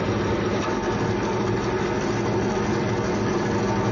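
Drill press running steadily, a small bit drilling into a metal disc clamped in a machine vise.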